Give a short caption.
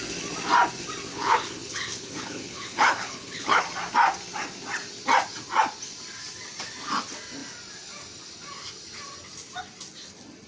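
Jack Russell terriers barking in short, sharp barks during play.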